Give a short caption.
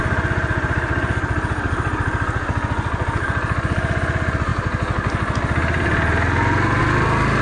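Motorcycle engine running while riding along.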